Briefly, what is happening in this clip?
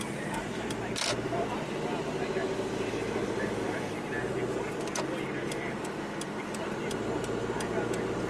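Steady engine and road noise heard from inside a car while driving.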